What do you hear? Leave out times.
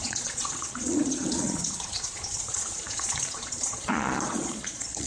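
Fish pieces deep-frying in hot oil in a kadai, a steady bubbling sizzle. Louder, lower spells of noise come and go as a slotted steel spoon stirs and turns the fish.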